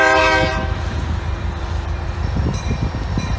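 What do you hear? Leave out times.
Florida East Coast Railroad diesel locomotive sounding its horn for a grade crossing in the long, long, short, long pattern. Under the blasts the diesel's low rumble grows steadily louder as the train approaches.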